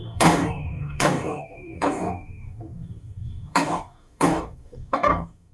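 Wooden spatula stirring chicken curry in a non-stick kadai, knocking and scraping against the pan about six times. The sound cuts off suddenly near the end.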